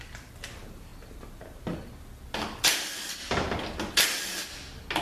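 Tool noise from unbolting the valve body of a THM400 automatic transmission: a few light clicks, then from about halfway a series of short, rasping bursts as the bolts are worked loose.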